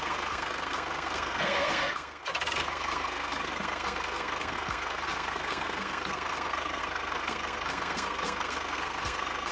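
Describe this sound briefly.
Small electric motor of a DIY mini tractor running steadily with a gear whine.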